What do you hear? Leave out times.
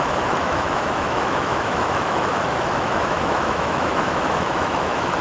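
Small mountain creek rushing over rocks in small cascades.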